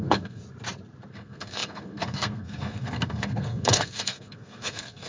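Bamboo shoot husk being slit with a knife and peeled back by hand: short, scattered crackles and rustles of the tough outer sheaths tearing, the loudest about three and a half seconds in.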